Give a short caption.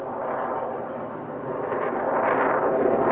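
Jet roar of an F-22 Raptor's twin Pratt & Whitney F119 turbofans as it flies its display.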